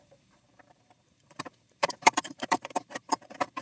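Light, sharp metallic clicks and taps, several a second, starting about one and a half seconds in, as an adjustable wrench is handled and set onto the brass fitting of the pressure washer pump's pressure-adjusting valve during reassembly.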